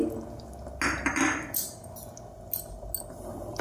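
Kitchen utensils clinking and scraping against a steel cooking pot: a couple of louder scrapes about a second in, then a few light knocks.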